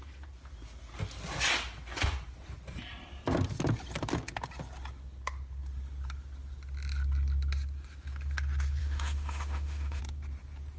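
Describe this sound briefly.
Cardboard eyelash boxes being handled: scraping and rustling as boxes are moved and lids are opened, with several sharp clicks and taps.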